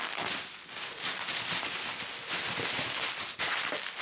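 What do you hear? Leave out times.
Bubble wrap and plastic packaging crinkling and rustling as a taped parcel is pulled open by hand. It comes in irregular bursts with sharp crackles.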